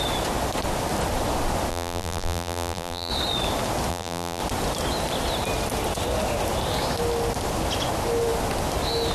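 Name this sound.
finches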